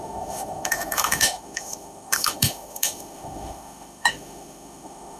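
Sharp plastic clicks and taps from lipstick tubes being handled, the loudest cluster a little under one and a half seconds in, then a few single clicks.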